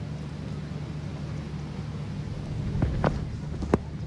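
Steady low hum of cricket-ground ambience on a broadcast sound track, with a single sharp knock just before the end, fitting bat striking ball.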